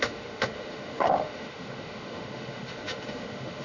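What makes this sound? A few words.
hammering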